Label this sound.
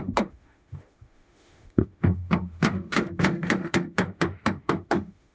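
hammer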